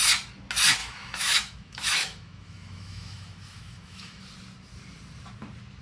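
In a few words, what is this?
wood scraper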